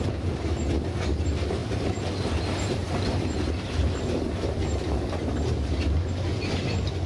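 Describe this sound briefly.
Narrow-gauge steam train heard from aboard while running: a steady low rumble from the coaches.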